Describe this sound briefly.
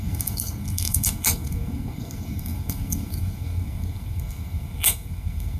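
Plastic Lego pieces clicking and snapping together as they are pressed on by hand.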